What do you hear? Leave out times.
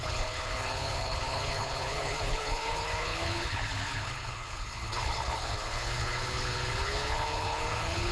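Rotax Max kart's 125 cc single-cylinder two-stroke engine heard onboard at speed.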